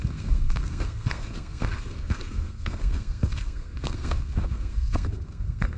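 Footsteps of a hiker walking steadily along a mountain trail, about two steps a second.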